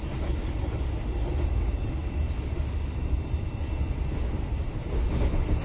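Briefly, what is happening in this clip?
Argo Sindoro passenger train running along the line, a steady low rumble of the moving carriage with a few faint clicks.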